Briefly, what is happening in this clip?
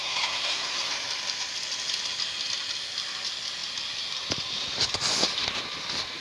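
Jouef electric model train running on sectional track.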